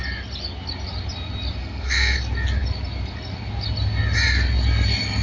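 Crows cawing, with two louder caws about two and four and a half seconds in, over a steady low rumble.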